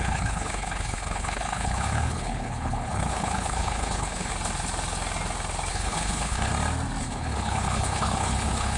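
Swaraj 855 FE 4WD tractor's three-cylinder diesel engine running under load as the tractor drives through deep mud. The revs rise and drop back twice, about two seconds in and again about seven seconds in.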